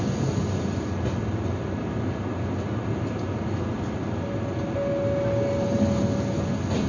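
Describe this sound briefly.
Tram running on its rails: a steady rumble of wheels and drive throughout.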